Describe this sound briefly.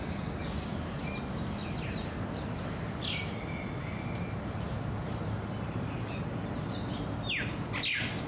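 Outdoor birdsong, with many faint calls from small birds throughout.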